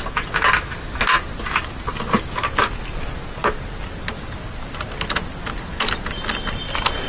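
Light, scattered clicks of a motorcycle's locking fuel-tank cap and its key being worked, closed and the key turned and pulled out, with a sharper click about a second in.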